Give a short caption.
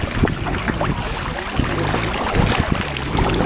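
Pool water sloshing and splashing as a Neapolitan mastiff paddles through it close by, with irregular small splashes over a steady low rumble.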